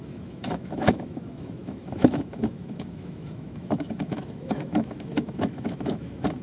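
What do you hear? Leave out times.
Hard plastic parts of a kids' ride-on car knocking and clicking irregularly as a black plastic arm is worked up and down on a metal shaft under a ball bearing.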